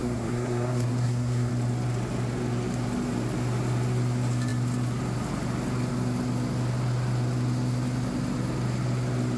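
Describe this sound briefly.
Husqvarna TS 348XD lawn tractor running steadily while mowing with the cutting deck engaged.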